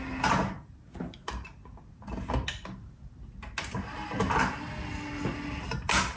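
Powered cassette door mechanism of a Technics RS-TR474M2 tape deck closing and reopening, with a faint motor hum and mechanical clicks and clunks. The loudest cluster of clicks comes near the end. The deck is misbehaving here: the door cover had not been refitted correctly after the pinch-roller repair.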